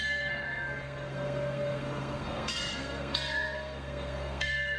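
Hanging brass temple bells struck by hand as a devotee walks beneath them: four strikes, each left ringing with several overlapping tones that slowly fade.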